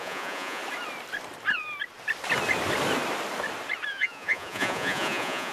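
A flock of birds calling, with many short sliding calls scattered throughout, over a steady wash of surf that swells about halfway through.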